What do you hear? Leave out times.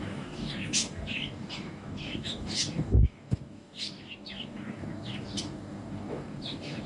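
Caged budgerigars chirping in many quick, short, high calls.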